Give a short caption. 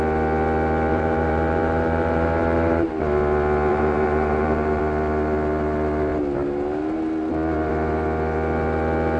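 2011 Kawasaki Ninja 250R SE's parallel-twin engine through a full Graves Diamond race exhaust, ridden hard.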